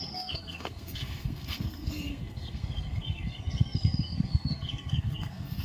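Birds chirping outdoors, with short chirps and a few longer falling whistles, over a low, uneven rumble.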